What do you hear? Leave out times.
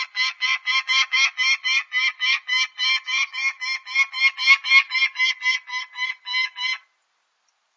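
Peregrine falcon cacking.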